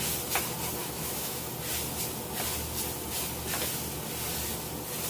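A spatula stirring and scraping shredded tender jackfruit and coconut paste around a stainless steel pan: repeated dry rustling scrapes, with a few light clicks of the spatula on the pan. A steady low hum runs underneath.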